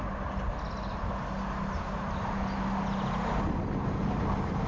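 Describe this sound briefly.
Express passenger train passing close at speed. A steady engine hum builds as it nears.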